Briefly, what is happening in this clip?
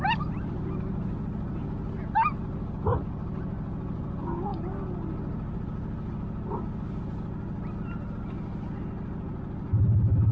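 Utility vehicle engine running with a steady low hum.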